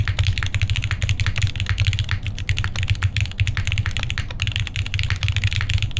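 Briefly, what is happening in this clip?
Continuous typing on a Keycult No. 1 Rev. 2 tenkeyless mechanical keyboard with lubed ZealPC Tealios linear switches, an aluminium full plate and GMK keycaps: a dense, steady stream of keystroke clacks.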